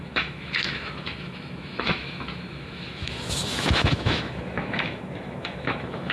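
A few scattered short clicks and knocks over a low steady hum, the loudest about three and a half seconds in.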